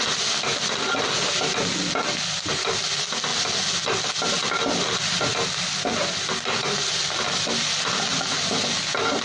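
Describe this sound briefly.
Chopped onions and spice masala sautéing in a non-stick kadhai, sizzling steadily, while a steel spoon stirs them with frequent scrapes and taps against the pan.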